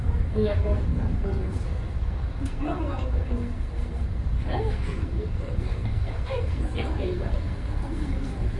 tuman, Keelung - Tourist
A group of tourists of different nationalities in the pavilion to rest, Sony PCM D50 + Soundman OKM II